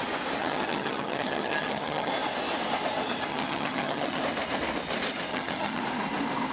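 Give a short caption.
Freight cars (autoracks and covered hoppers) rolling past close by: a loud, steady rush of steel wheels on rail with constant clattering clicks, and a faint squeal from the wheels at times.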